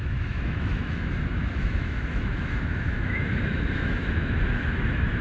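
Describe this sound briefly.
Small boat running across choppy sea: a steady rush of wind buffeting the microphone and water rushing past the hull.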